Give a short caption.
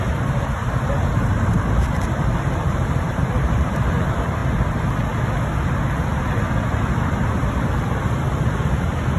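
Steady road traffic noise with a heavy low rumble, no single vehicle or event standing out.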